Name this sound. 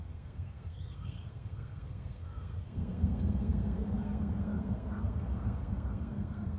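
stadium crowd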